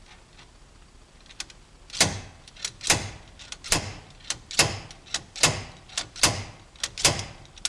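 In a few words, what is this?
slide hammer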